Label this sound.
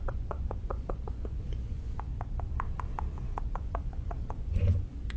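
clicks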